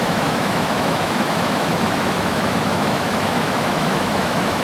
Cedar Creek Park, Parkway Boulevard, Allentown, PA, USA - Waterfall at Lake Muhlenberg
The entire lake funnels into a small waterfall flowing over a man-made wall in the water. It's a peaceful location, and the sound is calming. It's possible to stand on that wall and let the water flow over your feet as you look over the whole lake - pure beauty.